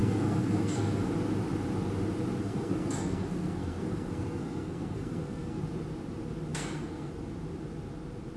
monheim, klappertorstr, fischräucherei - monheim, klappertorstr, fischräucherei, lüftung 02
einschalten und hochfahren der lüftung
direktmikrophonie stereo
soundmap nrw - social ambiences - sound in public spaces - in & outdoor nearfield recordings
klappertorstr, fischräucherei weber